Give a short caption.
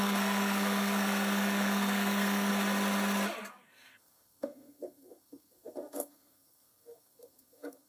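Boxford lathe running with a steady motor hum while it spins a brass bush in the chuck.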